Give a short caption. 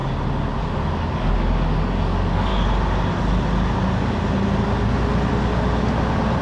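Semi-truck's diesel engine running at low speed, heard from inside the cab.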